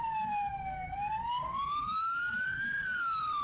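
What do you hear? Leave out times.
Siren wailing.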